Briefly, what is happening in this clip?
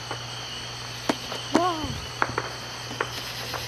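Crickets and other night insects chirping steadily.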